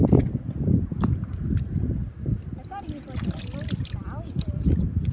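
Indistinct talking, with irregular low rumbling noise and a few sharp clicks underneath.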